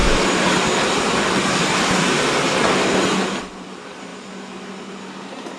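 Xiaomi robot vacuum cleaner running: a steady noise of its suction fan and brushes over a constant low hum. Just past halfway it drops suddenly to a much fainter level.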